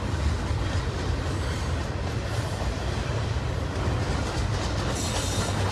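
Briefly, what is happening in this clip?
Double-stack container train's well cars rolling past at close range.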